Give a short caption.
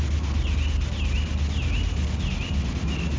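Outdoor ambience.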